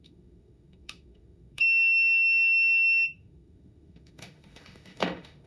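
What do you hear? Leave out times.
Continuity beeper of a GVDA 168B clamp meter.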